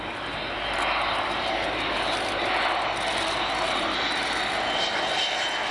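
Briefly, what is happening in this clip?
Twin General Electric F404 turbofans of an F/A-18 Hornet on landing approach with its gear down.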